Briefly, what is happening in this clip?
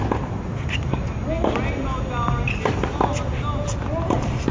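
Tennis rally on a hard court.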